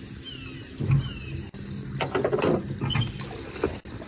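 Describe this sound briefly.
A few knocks and clunks in a small jon boat.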